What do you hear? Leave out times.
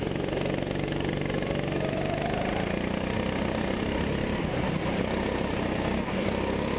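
Go-kart engine heard from onboard at speed, its pitch rising on the straights and falling away into the corners, again and again through the lap.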